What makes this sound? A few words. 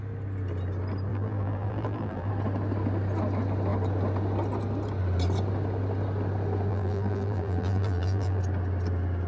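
bulldozer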